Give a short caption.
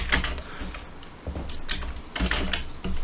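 Typing on a computer keyboard.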